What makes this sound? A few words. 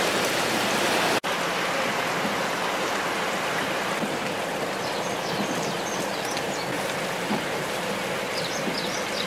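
rain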